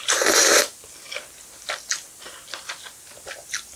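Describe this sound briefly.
Close-up mouth sounds of eating mul-naengmyeon.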